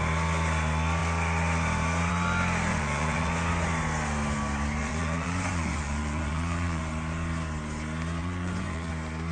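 Agria 4000 walk-behind tractor's engine running steadily, its pitch wavering slightly, while the front-mounted rotary sweeper brush sweeps the paving.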